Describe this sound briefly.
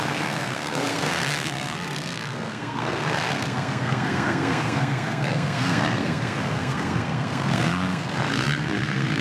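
Several 450-class motocross bikes racing on a dirt track, their engines rising and falling in pitch as the riders work the throttle.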